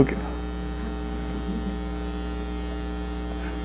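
Steady electrical mains hum, a low buzz made of several even, unchanging tones, following the brief tail of a man's laugh right at the start.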